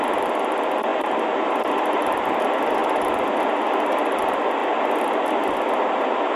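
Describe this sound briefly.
Loud, steady shortwave static from the speaker of a Sangean ATS-909X2 receiver in upper-sideband mode, as it is slowly tuned across the 20-meter amateur band near 14.202 MHz. No readable voice comes through the noise.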